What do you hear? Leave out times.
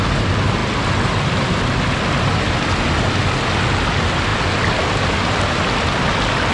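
Shallow river flowing over stones and riffles: a steady rushing of water.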